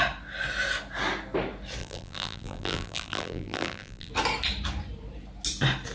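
Close-up eating sounds: irregular chewing, smacking and small mouth clicks from someone eating spicy cucumber salad with octopus, with a brief louder noise right at the start.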